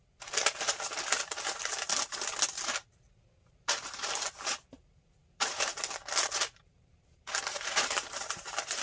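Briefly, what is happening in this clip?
White paper bag crinkling and rustling in irregular bursts with short pauses, as hands open it and pack a small cardboard box inside.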